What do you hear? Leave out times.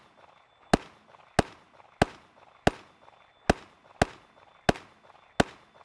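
Kriss Vector short-barreled rifle in 10mm firing 180-grain loads semi-automatically.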